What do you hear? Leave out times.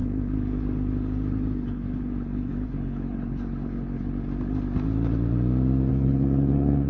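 Suzuki GSX-S1000's inline-four engine under way at highway speed.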